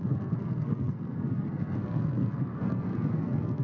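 Steady wind rush and road noise while riding a TVS Ntorq 125 scooter, the wind buffeting the microphone.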